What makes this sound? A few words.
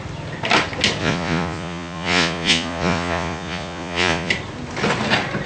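knocking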